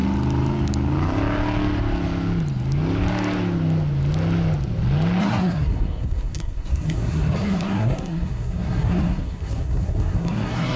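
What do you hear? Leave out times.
Unlimited-class Formula Offroad buggy's engine revving hard, its pitch rising and falling again and again as the throttle is pumped while the tyres spin for grip on a steep, wet gravel climb.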